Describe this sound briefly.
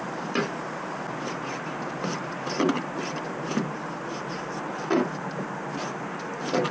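Fillet knife chopping raw fish on a cutting board, mincing it fine: a few separate sharp knocks of the blade on the board.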